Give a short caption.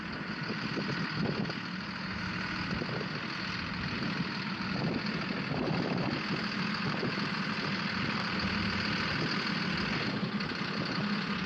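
Caterpillar 6.6-litre six-cylinder diesel engine of a 1996 GMC C6500 truck, idling steadily with diesel clatter.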